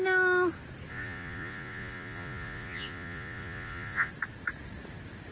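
Rushing river water that cuts off within the first half-second, followed by a single held call; then quiet outdoor ambience with a faint bird chirp and three sharp clicks in quick succession about four seconds in.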